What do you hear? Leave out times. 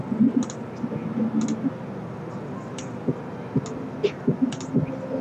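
Computer mouse clicking: several short, sharp clicks at irregular intervals, with a few soft knocks from handling on the desk.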